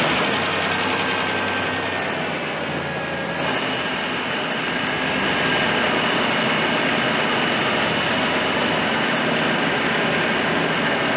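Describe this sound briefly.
Car engine just started.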